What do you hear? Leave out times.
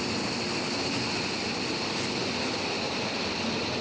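A Hibiya Line subway train pulling away. The motor whine rises steadily in pitch as the train gathers speed, over continuous rail and running noise.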